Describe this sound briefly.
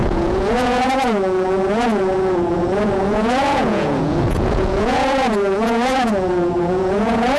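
Racing quadcopter's brushless motors (Cobra 2206, 2100 kV) spinning HQ 5x4.5 bullnose props, heard from the onboard camera: a loud, steady whine whose pitch swoops up and down again and again with the throttle.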